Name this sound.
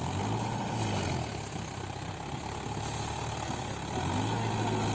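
tractor engine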